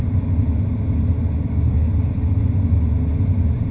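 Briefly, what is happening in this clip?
Boeing 737-800 cabin noise at a window seat on descent: a steady low rumble of airflow and the CFM56-7B engines, with a faint steady hum above it.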